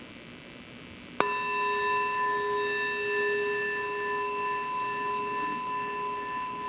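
A bell struck once about a second in, then ringing on with a clear, steady tone that slowly fades.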